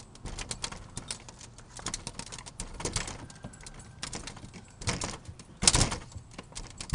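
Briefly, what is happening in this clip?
Irregular clicks, taps and scrapes on a glass storm door: a small jackapoo's claws and teeth striking the glass as it jumps and snaps at a plastic fly swatter pressed against the other side. A few sharper knocks stand out among the taps.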